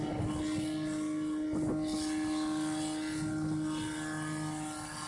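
Portable fire pump engine running steadily at high revs while pumping water out through the hoses to two nozzles.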